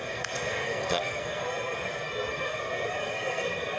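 Sharp crack of a bat hitting a pitched baseball about half a second in, fouling it off into the stands, over the steady murmur of a ballpark crowd.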